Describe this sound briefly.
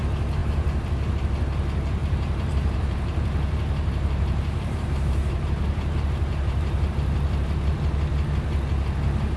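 Large engine idling steadily, a loud, even low rumble.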